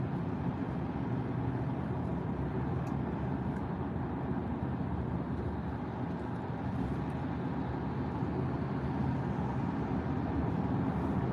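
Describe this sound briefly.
Steady low rumble of road and engine noise inside a moving car's cabin.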